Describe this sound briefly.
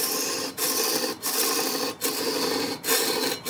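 A cutting tool scraping against wood spinning on a wood lathe: a continuous scraping noise broken by many brief gaps.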